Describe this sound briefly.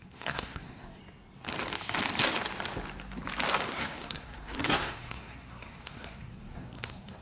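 Plastic postal satchel being cut open with scissors and bubble-wrap packing being handled, giving crinkling, rustling and sharp crackles throughout.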